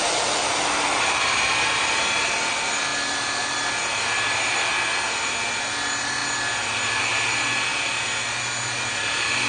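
Corded rotary polisher running steadily with a motor whine, a soft red foam pad buffing a final glaze onto glossy clear-coated sheet metal.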